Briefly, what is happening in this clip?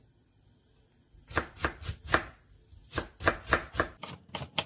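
Chef's knife cutting an onion on a wooden cutting board. A few slow slicing strokes, a pause.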